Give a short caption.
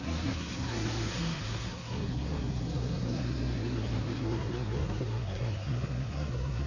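Gas string trimmer running at working speed, cutting grass and edging the turf along a concrete walkway. The engine's steady note changes abruptly a few times.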